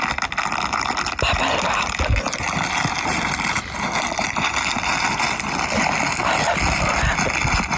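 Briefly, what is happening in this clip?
Bubble wrap being crinkled and rubbed between the hands close to the microphone: a dense, continuous crackling made of many fine clicks.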